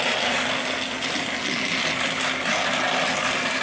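Battery-powered TrackMaster toy engines running along plastic track: a steady whir of their small electric motors with the clatter of the wheels on the track, and one click about two and a half seconds in.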